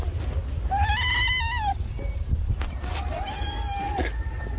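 Cat meowing twice, two drawn-out meows of about a second each, about half a second in and about three seconds in, with a single sharp tap between them.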